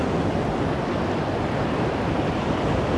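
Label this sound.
stream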